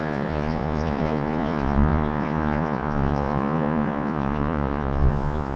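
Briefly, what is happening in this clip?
Steady rush of a shallow, rocky river flowing past, with wind buffeting the microphone at times.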